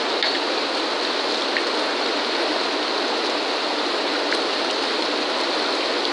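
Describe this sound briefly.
Fast-flowing river water rushing steadily, with a few faint clicks.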